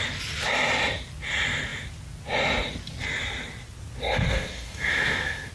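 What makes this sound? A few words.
breathing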